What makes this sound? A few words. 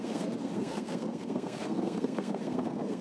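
train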